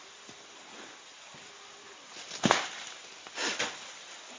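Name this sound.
ice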